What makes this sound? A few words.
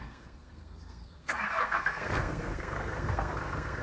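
car engine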